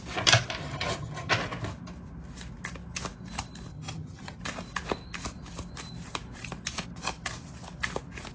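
A deck of oracle cards being shuffled by hand, overhand style: a quick run of soft card slaps and flicks, several a second, with a louder rush of cards right at the start.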